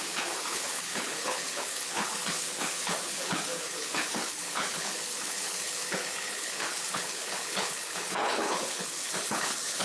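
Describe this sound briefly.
Sliced vegetables (green pepper, carrot, onion) sizzling as they stir-fry in a wok over a gas burner. A steady hiss runs throughout.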